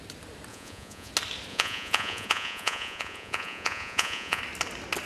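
Rhythmic clapping in the arena, sharp even claps at about three a second, starting about one and a half seconds in.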